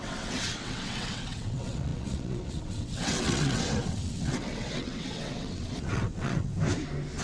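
Road noise from a car on the move: a steady low rumble with two swells of rushing noise, like wind or a passing vehicle. Near the end a run of short sharp ticks, about three a second, begins.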